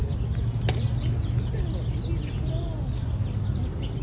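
Baseball field ambience: distant, indistinct voices of players and spectators over a steady low rumble, with one sharp click about a second in.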